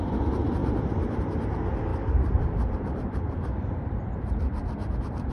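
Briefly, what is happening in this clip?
Ink pen scratching on sketchbook paper in quick, short hatching strokes, over a steady low rumble.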